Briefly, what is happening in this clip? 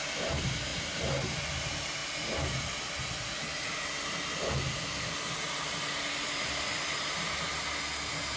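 Bambu Lab P1P 3D printer running a print: steady fan hiss.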